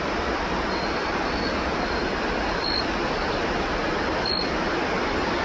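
Steady rush of a small stream running over rocks and riffles, with faint short high peeps now and then.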